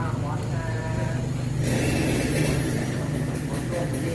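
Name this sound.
motorcycle engine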